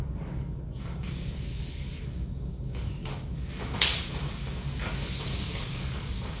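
A disinfectant wipe rubbing over a clinical trolley's side panel in repeated wiping strokes, with one brief sharp sound about three and a half seconds in, over a steady low hum.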